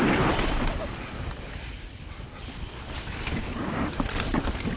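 Wind rushing over the microphone and knobby tyres rolling on a dirt trail as a mountain bike descends at speed, with sharp rattles and knocks from the bike over rough ground near the end.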